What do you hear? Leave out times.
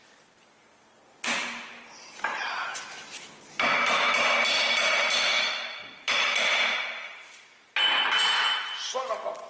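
Steel tools working a rusted, seized driveshaft U-joint.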